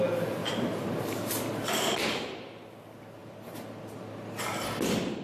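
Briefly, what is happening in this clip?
Loaded barbell with bumper plates thudding onto a wooden lifting platform.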